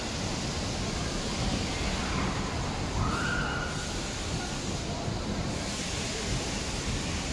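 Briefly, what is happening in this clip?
Spinning jet-plane funfair ride running, heard as a steady, even rushing noise.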